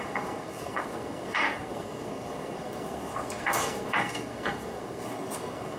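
Light clicks and taps as dry Pu-erh tea leaves are pushed with a wooden tea pick from a porcelain tea holder into a small clay Yixing teapot. There are about seven short clicks: the loudest comes about one and a half seconds in, and a close group falls around four seconds.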